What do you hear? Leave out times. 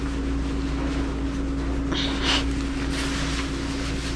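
Terry-cloth towel rubbing a small wet dog dry, a soft scratchy rustling, over a steady low hum.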